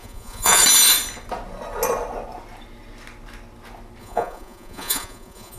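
Metal kitchenware handled while stuffing is spooned out: one loud, ringing metal clank about half a second in, then a few lighter clinks and scrapes.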